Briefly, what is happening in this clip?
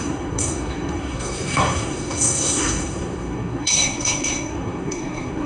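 Kitchen utensils clinking against cookware.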